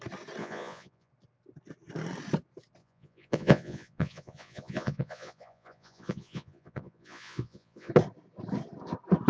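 Packing tape on a sealed cardboard case being cut and pulled open, with two stretches of tearing noise in the first three seconds. Then cardboard flaps and the carton being handled, with many short knocks and scrapes.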